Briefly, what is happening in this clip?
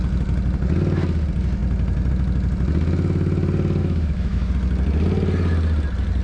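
Can-Am Renegade 850 XXC quad's Rotax V-twin engine running while riding on a dirt trail, its pitch rising and falling again and again as the throttle is opened and eased off.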